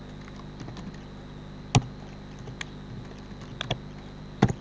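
Computer keyboard keys pressed one at a time: a scattered handful of separate key clicks, the loudest about two seconds in and a quick pair near the end.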